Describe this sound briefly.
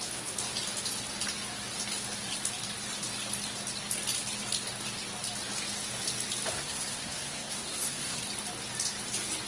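Steady light rain falling, a constant hiss dotted with the ticks of individual drops hitting nearby surfaces.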